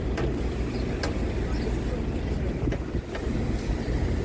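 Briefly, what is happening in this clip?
Steady low rumble of a diesel multiple unit idling at the station platform, with wind on the microphone.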